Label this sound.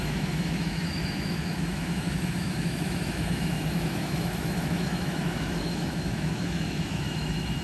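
jet engine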